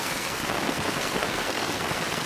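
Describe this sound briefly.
Steady rushing wind and road noise picked up from a moving car at speed, with no engine note standing out.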